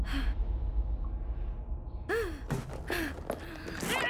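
A young woman's breathing and gasps: two sharp breaths at the start, then a few short gasps falling in pitch in the second half, over a steady low rumble.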